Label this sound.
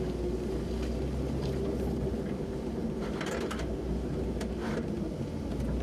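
jeep engine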